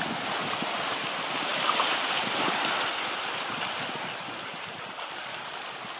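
Sea surf washing in over a rocky, tide-pooled shore, with wind on the microphone; the wash swells about one and a half seconds in and then eases off.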